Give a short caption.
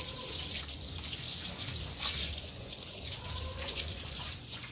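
Water trickling and splashing with scattered drips, over a low steady hum.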